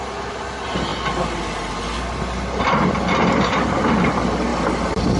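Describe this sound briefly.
Kobelco SK200 hydraulic excavator's diesel engine running as it works.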